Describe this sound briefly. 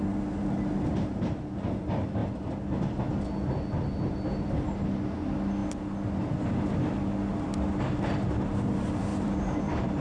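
Riding inside a Queensland Rail electric suburban train: a steady running noise with two steady droning tones, and wheels clicking over the rails.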